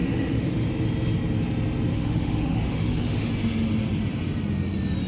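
MAN NL223 city bus under way, heard from inside the passenger saloon: its six-cylinder diesel engine and drivetrain running with a steady rumble. A thin high whine rises in pitch about three seconds in and then slowly falls away.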